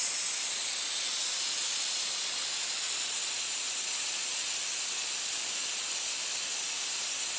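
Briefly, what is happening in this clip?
Steady hiss of the gas burner flames on a radiator brass tank soldering machine.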